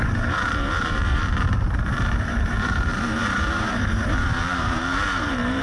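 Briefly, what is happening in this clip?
Kawasaki KDX 220 two-stroke dirt bike engine under way on a trail, its revs rising and falling as the rider works the throttle.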